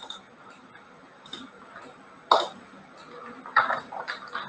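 A few faint computer mouse clicks, the loudest about two and a half seconds in and a quick run of small clicks near the end, as a video is started on screen.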